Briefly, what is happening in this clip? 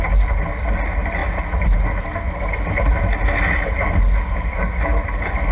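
Wind buffeting the microphone over the rush and spray of water off the hulls of a Nacra F18 Infusion catamaran sailing fast, with irregular gusty thumps.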